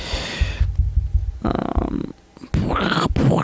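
A man's quiet, whispered muttering and breathing close to the microphone, with a breathy exhale at the start and a few half-spoken words about three seconds in.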